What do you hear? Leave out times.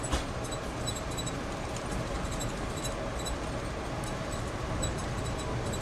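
Steady rumble of an Amtrak passenger train heard inside a coach at speed, with rapid ticking from the wheels and car.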